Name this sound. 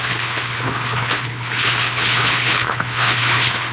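fabric rustling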